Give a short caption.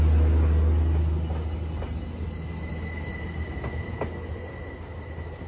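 Elron Stadler FLIRT diesel multiple unit passing close and pulling away.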